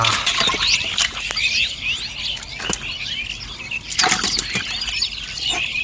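Live catfish thrashing as they are grabbed out of a clay trap's shallow muddy water: a series of wet flapping slaps and knocks against the clay, the loudest about four seconds in.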